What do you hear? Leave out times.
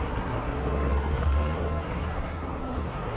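City street traffic.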